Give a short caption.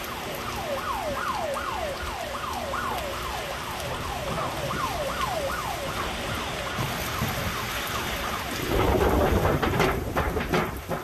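Hurricane-force wind and heavy rain.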